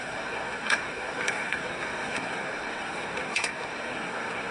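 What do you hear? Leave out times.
Small plastic and metal clicks and snaps of a PCMCIA WiFi card's frame and circuit board being worked apart by hand.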